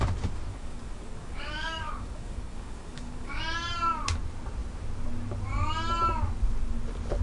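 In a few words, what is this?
cat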